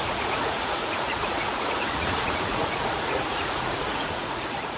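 A flock of long-billed dowitchers giving many short, high calls, scattered and overlapping, over a steady rushing background. The calls thin out near the end.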